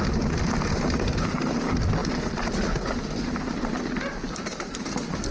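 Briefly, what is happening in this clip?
Mountain bike rolling along a loose gravel and dirt path, the tyres crunching on the surface and the bike rattling with many small clicks.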